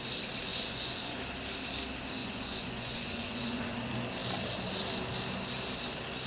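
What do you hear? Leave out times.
Steady high-pitched chirring of insects, crickets by the sound of it.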